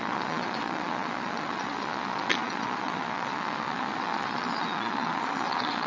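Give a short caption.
Outdoor morning ambience: a steady background hiss of distant road traffic.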